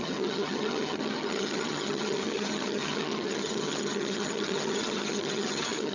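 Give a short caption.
Wood lathe running.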